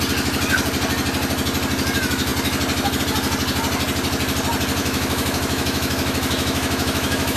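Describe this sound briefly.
A motor running steadily: a constant low, pulsing drone with no change in speed, under faint scattered voices of swimmers.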